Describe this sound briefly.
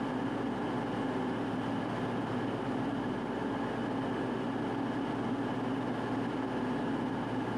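Steady drone of a diesel train's engine, even in level throughout with no clicks or squeals.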